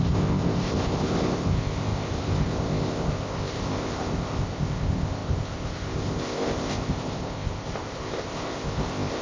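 Wind buffeting the microphone in an uneven low rumble over a steady wash of beach surf.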